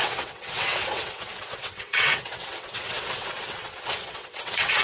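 Clear plastic kit bag rustling and crinkling as large plastic sprues are pulled out of it, with two louder crackles, about two seconds in and near the end.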